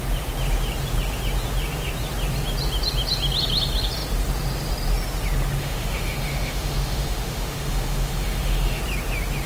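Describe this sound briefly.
Woodland birds singing in runs of quick, repeated high chirps over a steady low background rumble.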